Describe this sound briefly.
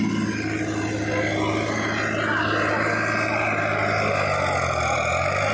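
New Holland farm tractor's diesel engine running hard while hauling a loaded trailer across soft paddy ground, straining as the wheels sink.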